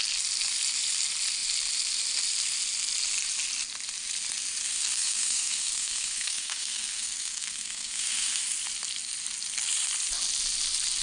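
Trout fillets sizzling in a frying pan: a steady hiss with small crackles throughout.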